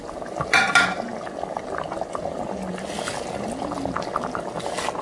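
Pot of mung bean soup boiling on an electric stove, a steady bubbling with small pops. Two sharp knocks come about a second in.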